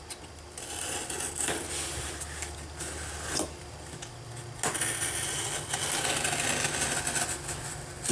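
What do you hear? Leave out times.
Utility knife slicing through the packing tape on a cardboard shipping box: three scraping strokes along the seam, with a few sharp clicks and taps of blade on cardboard.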